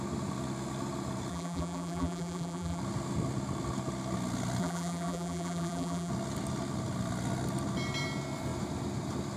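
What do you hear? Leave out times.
JCB 3DX backhoe loader's four-cylinder diesel engine running steadily while the backhoe digs, its note shifting slightly now and then.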